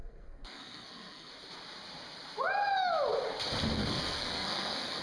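A person gives a rising-then-falling whoop about two and a half seconds in, then hits the water in a big splash at the foot of a waterfall. The falls' rushing water runs under it all.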